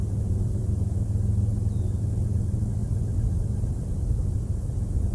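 Steady low outdoor rumble with a faint even hiss above it, and a brief faint high note about one and a half seconds in.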